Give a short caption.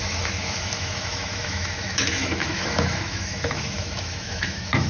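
A puri deep-frying in hot oil in an iron kadhai: a steady sizzle, with a steel spatula clinking sharply against the pan about half a dozen times as it presses and turns the puri.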